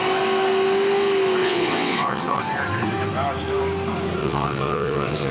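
Dart 363 cubic-inch V8 in a drag car, revved up and held at high rpm for about two seconds, then dropping back to a low rumble.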